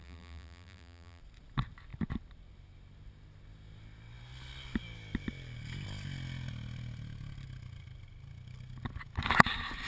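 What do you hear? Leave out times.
Loud scrapes and knocks from the camera being picked up and handled.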